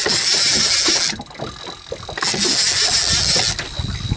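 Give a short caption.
Wind buffeting the microphone in gusts on an open boat at sea, with the noise coming and going several times.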